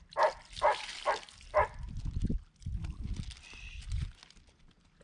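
A dog barking about five times in quick succession, roughly twice a second, followed by a couple of seconds of low, muffled sounds.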